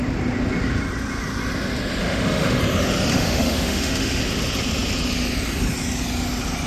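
Two cars accelerating hard in a roll race pass close by, a red Volkswagen Polo first and then a black Hyundai Verna. Their engine and tyre noise swells as each car comes past and then falls away.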